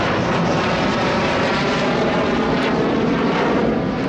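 Jet aircraft engine noise, loud and steady, a dense rush with whining tones running through it.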